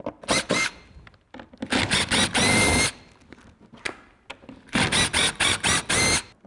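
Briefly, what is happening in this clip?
A power driver backing screws out of boat panels.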